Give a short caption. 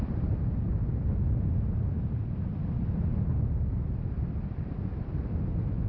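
Wind buffeting the microphone: a steady low rumble that swells and eases.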